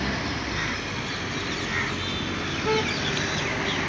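Steady outdoor background hiss with a few faint, brief bird calls now and then.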